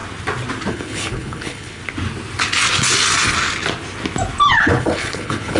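Czechoslovakian wolfdog puppies at play: a noisy rustle for about a second, then a puppy gives one short, high yelp that falls sharply in pitch, about two-thirds of the way in, among small scattered clicks.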